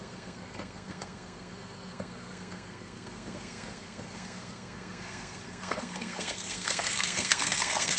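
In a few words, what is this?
urine stream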